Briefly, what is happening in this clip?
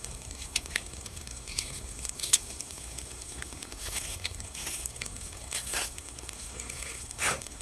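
Carving knife slicing shavings off a wooden fox figure being whittled by hand.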